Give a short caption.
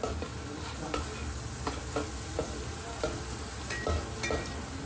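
Chillies sizzling as they fry in oil in a pan, stirred with a utensil that knocks and clinks against the pan about a dozen times at an irregular pace.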